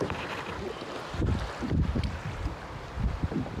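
Wind buffeting the microphone over choppy water around a kayak, with a few low thumps about a second and a half to two and a half seconds in, and a couple of small clicks near the start.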